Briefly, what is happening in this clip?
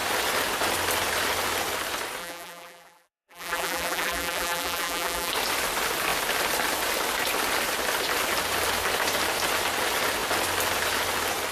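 Steady hiss like falling rain, with faint scattered ticks.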